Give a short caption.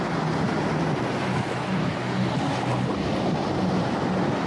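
Sea surf: small waves breaking and washing up over a shallow sandy shore, a steady rush of foaming water.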